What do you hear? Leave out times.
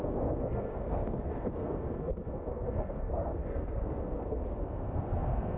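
Whitewater rapids rushing around the kayak, a steady, muffled, low rush.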